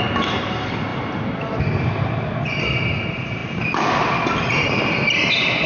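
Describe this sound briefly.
Badminton doubles rally: repeated sharp racket-on-shuttlecock hits at an irregular pace, with court-shoe squeaks on the floor and voices in the hall.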